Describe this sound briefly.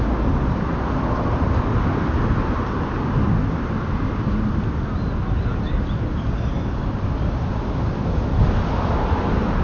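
Steady street ambience of car traffic passing along a busy multi-lane avenue, with a low rumble.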